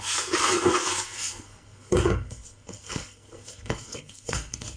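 Hands rubbing vegetable oil around a plastic bowl, a short hissing rub, then a sharp thump about two seconds in and a few soft taps and squishes as soft yeast dough is picked up and handled on the table.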